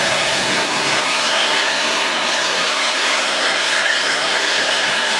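Electric blower running steadily, pushing air out of a wide flexible hose: a loud, even rush of air with a steady mid-pitched whine.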